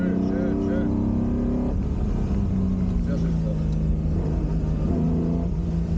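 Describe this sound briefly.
Ferrari 250 GT Drogo's V12 engine heard from inside the cabin under hard driving. Its pitch climbs and falls sharply again and again as it works through gear changes and corners.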